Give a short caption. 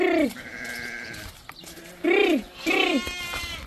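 Sheep bleating again and again, several animals at different pitches.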